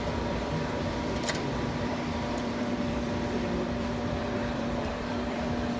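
A steady mechanical hum from a running fan or motor, with a couple of faint clicks from the brass valve core removal tool being handled.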